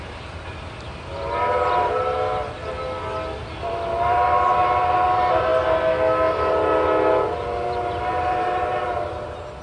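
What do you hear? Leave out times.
Steam whistle of Strasburg Rail Road No. 90, a 2-10-0 steam locomotive, sounding a chord of several notes.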